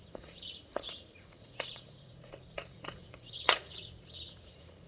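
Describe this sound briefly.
Irregular sharp clicks and knocks from a cyclist handling a road bike, picked up by a chest-mounted camera.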